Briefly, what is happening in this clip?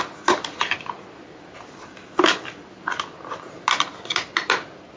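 Sharp clicks and taps from handling a plastic eyeshadow palette.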